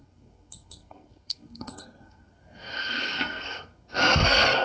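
A few soft clicks from a computer mouse, then a man breathes in and lets out a long sigh close to the microphone, the out-breath blowing on the mic; the sigh is the loudest sound.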